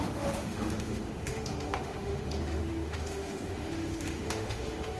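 Smokies sizzling in hot cooking oil in a non-stick frying pan, with a sudden louder sizzle at the start as one goes into the oil, then steady frying with scattered crackles and pops.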